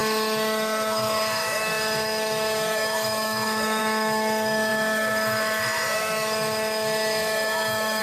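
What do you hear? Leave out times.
CNC router running an adaptive clearing toolpath: a steady spindle whine with stepper motors whirring underneath, their pitch rising and falling as the axes change speed.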